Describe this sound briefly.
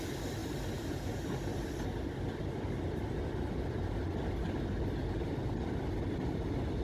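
ET2M electric multiple unit pulling slowly into the platform, its rumble of wheels on rails growing gradually louder as it approaches.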